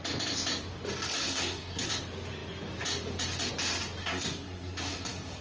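Classroom background noise: scattered small knocks, taps and rustles at irregular intervals over a steady low hum.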